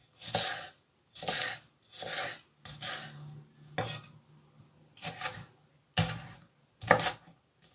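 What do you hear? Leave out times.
Chef's knife chopping red bell pepper on a bamboo cutting board.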